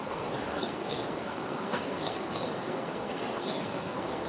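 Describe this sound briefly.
Outdoor ambience of small birds chirping, short high notes repeated again and again over a steady hiss.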